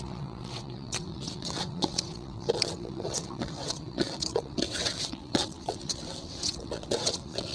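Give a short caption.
Hand mixing and scooping rice in a large metal basin: fingers scraping on the metal with scattered light clicks, and a man chewing mouthfuls of rice.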